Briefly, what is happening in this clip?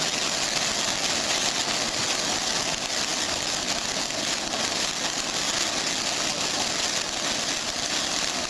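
Fan-shaped ground fountain firework spraying sparks with a steady, loud hiss.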